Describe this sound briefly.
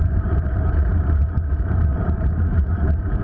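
Steady low rumble of wind and road vibration on a bicycle-mounted GoPro action camera riding along a street, mixed with car traffic alongside.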